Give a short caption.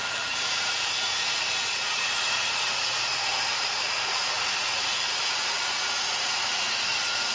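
Circular saw, blade set half an inch deep, running steadily through a long cut in a plywood sheet.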